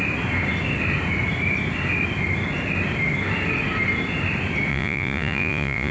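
Short, high chirps repeating about twice a second over a low steady hum.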